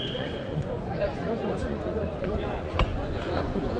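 Background chatter of many voices echoing in a large sports hall, with a short steady high tone in the first second and a single sharp click about three seconds in.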